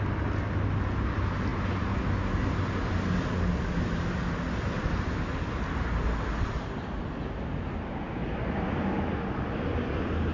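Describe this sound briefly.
Street traffic on a busy avenue: a steady wash of car engines and tyres.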